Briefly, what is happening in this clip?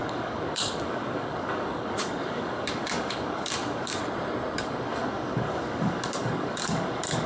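Scattered light metallic clicks and clinks of already-loosened bolts being taken out of the front cover of a Datsun L16 engine to drop its oil pump.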